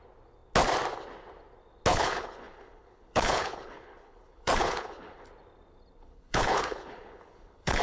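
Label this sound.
pistol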